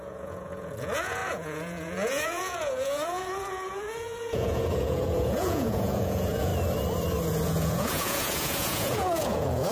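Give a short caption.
Red Bull RB8 Formula 1 car's Renault V8 revving hard during donuts. The revs swoop down and climb back several times and are held high and steady while the rear wheels spin.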